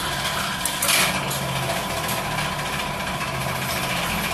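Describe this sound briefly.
Metal lathe running with a steady hum.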